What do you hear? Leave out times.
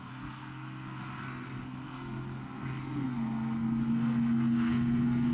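Two pickup trucks racing under hard acceleration.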